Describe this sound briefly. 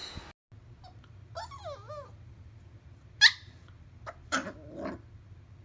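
A dog making a run of vocal sounds.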